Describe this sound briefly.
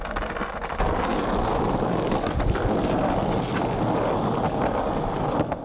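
Skateboard wheels rolling steadily over rough pavement, with a few sharp clacks and knocks from the board along the way.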